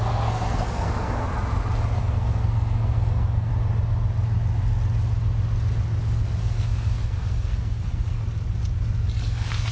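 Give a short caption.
A steady low rumble that does not change.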